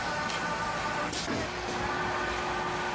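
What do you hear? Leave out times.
Screen-printing machine for socks running.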